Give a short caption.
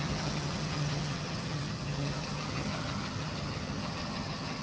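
Farm tractor's diesel engine running as it drives a rear rotary tiller through a flooded paddy field.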